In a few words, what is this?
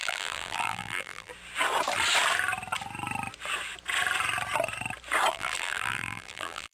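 animals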